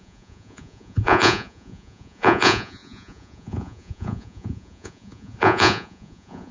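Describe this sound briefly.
Sharp clicks from a finger working the rotary knob on the front panel of a CNC motion controller.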